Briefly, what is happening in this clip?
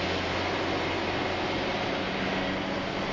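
Large Hitachi Zaxis 470 LCH crawler excavator's diesel engine running under working load, with scattered knocks and clanks of the machine and its bucket.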